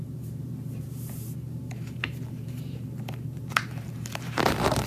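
Paper pages of a picture book being turned: soft crinkles and clicks, with a louder rustle about four and a half seconds in, over a low steady hum.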